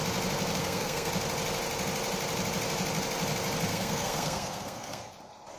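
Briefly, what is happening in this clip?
Zing multi-head computerized embroidery machine stitching at speed: a rapid, even needle clatter over a steady motor hum.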